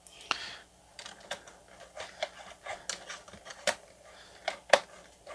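Small screwdriver starting a screw through a 3D-printed plastic block: faint, irregular clicks and ticks of the tip and screw, the loudest about four and a half seconds in.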